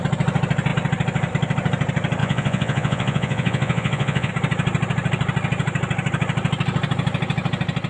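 A fishing trawler's diesel engine running steadily, with an even, rapid low thump of about ten beats a second.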